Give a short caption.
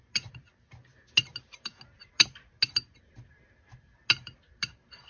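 Glass clinking on glass in an irregular series of sharp taps, with dull thuds, as a drinking glass tamps graham-cracker crumbs down into another glass.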